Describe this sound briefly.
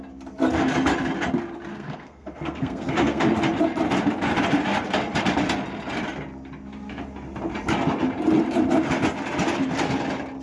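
Tracked excavator's diesel engine running under load while its toothed bucket scrapes and digs into rocky earth, with stones grinding and clattering.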